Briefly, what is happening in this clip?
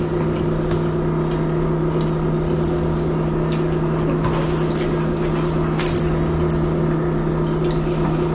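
Eating at a table: scattered short clicks, crunches and taps as fried shrimp and fries are picked up from plates and chewed, over a steady low hum.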